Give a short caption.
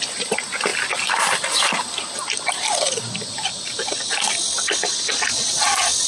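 Dog eating watermelon, biting and chewing the juicy flesh and rind with irregular wet crunches.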